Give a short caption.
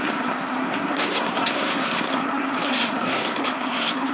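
Paper and a plastic bag crinkling and rustling in short, irregular crackles as they are handled and spread out on a table, over a steady background hum.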